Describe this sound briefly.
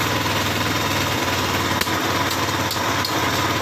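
Air plasma cutter cutting thin steel sheet.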